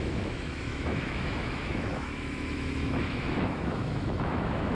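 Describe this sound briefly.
Dual-sport motorcycle engine running steadily while riding on a paved road, with wind noise on the microphone.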